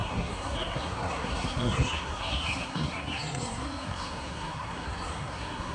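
Small birds chirping in quick, short notes that stop about three seconds in, over a steady low rumble.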